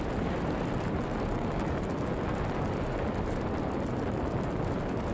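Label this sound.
vehicle wind noise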